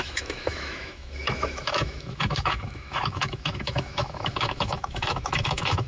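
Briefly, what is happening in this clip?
Light metallic clicking and rattling: the 16 mm centre bolt of a BMW E46 steering wheel being threaded onto the steering column by hand.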